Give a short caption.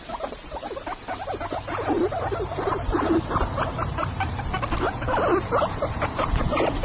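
Small young animals squeaking: many short, faint squeaks in quick succession over a low steady hum.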